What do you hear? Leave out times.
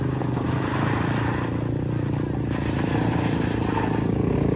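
Car and motorcycle engines labouring up a steep unpaved climb close by: a steady engine drone that grows louder.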